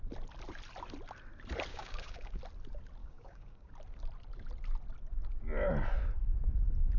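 Water sloshing and splashing against a kayak's hull beside a hooked jack crevalle, with wind rumbling on the microphone, stronger in the second half. About five and a half seconds in there is a short gasp-like vocal sound that falls in pitch.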